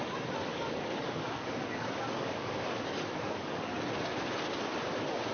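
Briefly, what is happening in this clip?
Sea surf washing and wind blowing over the microphone, a steady, even rush of noise.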